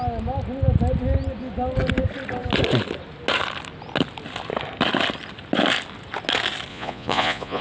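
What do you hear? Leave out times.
Loose stones and gravel crunching and clacking as rocks are handled and stepped among.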